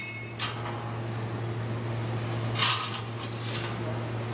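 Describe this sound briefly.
A brush sweeping loose granular submerged-arc welding flux across a steel table.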